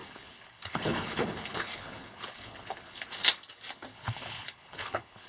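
Footsteps crunching and scuffing over loose rock rubble, with scattered clicks and knocks and one sharper click about three seconds in.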